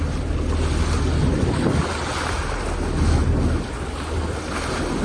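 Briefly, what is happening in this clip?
The car ferry Harukaze under way.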